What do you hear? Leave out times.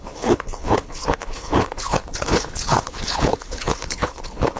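Crushed ice being bitten and chewed close to the microphone.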